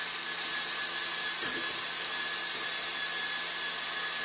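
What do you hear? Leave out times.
Electric stand mixer running at high speed, whipping cream with cocoa powder in its steel bowl: a steady motor whine.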